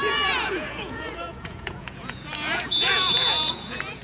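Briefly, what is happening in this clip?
A referee's pea whistle blown to stop the play after a tackle.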